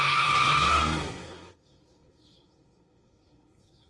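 Car peeling away with its tyres squealing over the engine, fading out within about two seconds, then near silence.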